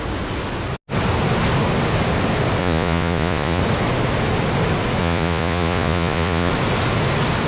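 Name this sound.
waterfall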